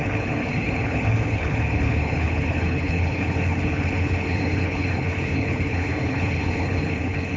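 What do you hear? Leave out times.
Citation V's Pratt & Whitney Canada JT15D turbofan engines running, heard inside the cockpit: a steady turbine whine over a rushing roar.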